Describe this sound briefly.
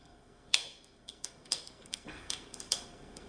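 Sharp clicks and light taps of fingers working at a laptop LCD panel's video-cable connector, peeling back the tape over it and handling the plastic and metal parts.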